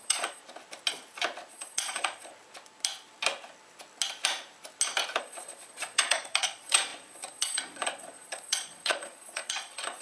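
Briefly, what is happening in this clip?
Steel wrench working a 14 mm bolt loose on a Honda CD 70's front end.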